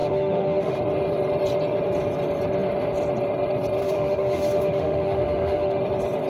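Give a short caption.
Steady hum of a motor-driven potter's wheel spinning at constant speed.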